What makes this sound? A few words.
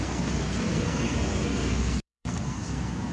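ambient noise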